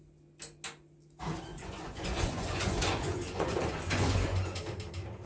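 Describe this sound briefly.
Otis Europa 2000 lift's automatic sliding doors running.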